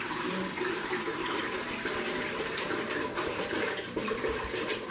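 Water pouring in a steady stream from a plastic gallon jug into a granite enamel stock pot.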